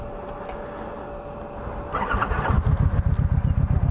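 Motorcycle engine being started about two seconds in, then running with a loud, rapid, even pulsing.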